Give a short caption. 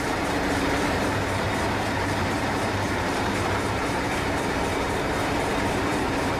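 Train running: a loud, steady rumble with a low hum, unchanging throughout.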